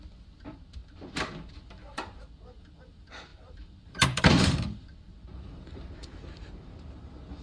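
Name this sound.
door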